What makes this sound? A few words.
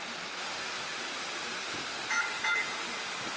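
streetcar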